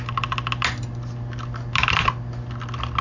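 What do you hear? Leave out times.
Computer keyboard typing in short bursts of keystrokes.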